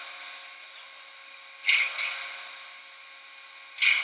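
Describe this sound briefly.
Flash butt welding machine joining two steel pieces.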